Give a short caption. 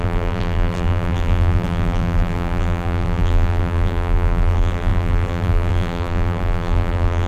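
City park ambience: a steady low rumble of urban traffic, with faint scattered bird chirps.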